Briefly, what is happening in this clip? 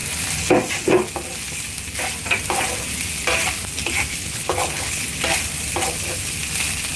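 Chicken, egg and basmati rice sizzling as they are stir-fried in a nonstick frying pan, with a wooden spatula scraping and knocking against the pan now and then.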